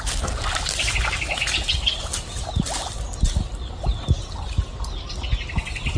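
Shallow muddy pond water sloshing and splashing as a man wades through it and gropes in the mud with his hands, with scattered soft thuds.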